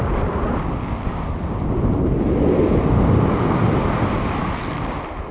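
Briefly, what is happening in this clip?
Wind rushing over the microphone of a pole-held action camera in flight under a tandem paraglider, loud and swelling and easing in gusts.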